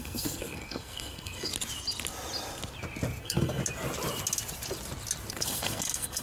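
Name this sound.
hand tools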